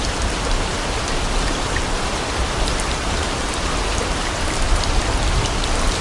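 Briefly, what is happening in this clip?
Steady rain falling, a dense hiss flecked with small drop ticks.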